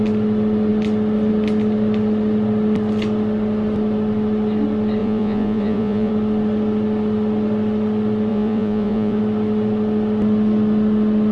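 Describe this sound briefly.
A small motor hums steadily at one fixed pitch.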